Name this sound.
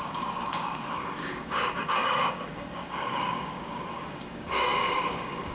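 breathing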